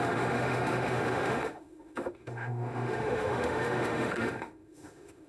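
Electric sewing machine stitching through layers of denim: it runs for nearly two seconds, stops briefly, then runs again for about two seconds. A sharp click near the end of the second run is the loudest moment, just before the machine stops.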